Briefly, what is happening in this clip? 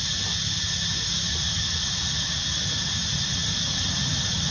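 Steady chorus of insects droning in several high pitches at once, unchanging throughout, over a low rumble.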